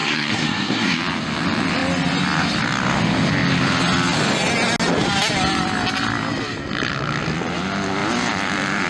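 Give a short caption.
Several motocross dirt bikes racing, their engines revving up and down again and again as the riders accelerate, shift and brake through the turns.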